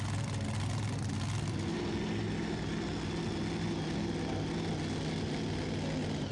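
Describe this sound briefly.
Mini rod pulling tractor's engine running flat out under load as it drags the pulling sled.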